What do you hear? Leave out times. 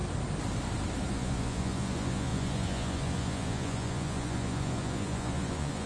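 Long metro-station escalator running steadily: a continuous low rumble from its moving steps and drive, with a faint thin high tone above it.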